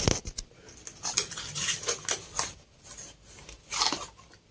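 Small cardboard product box being opened and handled by hand: a sharp click at the start, then scattered faint rustles, scrapes and little tearing sounds from the flaps and packaging, with a louder rustle about four seconds in.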